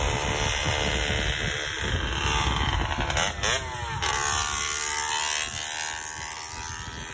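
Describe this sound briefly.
Wind buffeting the microphone of a moving bike, with a steady hum from the bike's tyres and drive underneath.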